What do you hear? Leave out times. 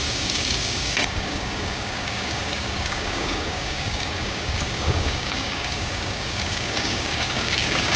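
Mountain bikes rolling on a dirt forest trail: a crackly rush of tyre and drivetrain noise.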